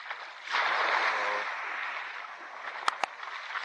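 Small sea wave washing in over rocks and pebbles: a sudden surge of hiss less than a second in that slowly fades. Two sharp clicks close together near the end.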